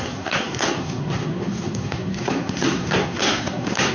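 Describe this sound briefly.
A deck of tarot cards being shuffled by hand: a run of short, irregular card slaps and flicks, a few of them louder.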